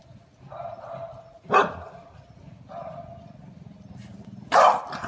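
Dogs barking: one sharp bark about two seconds in and a louder bark near the end, with quieter dog vocalising between them.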